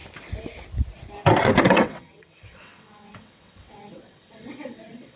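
A brief clatter of several sharp knocks and bumps about one and a half seconds in, with faint low voices before and after.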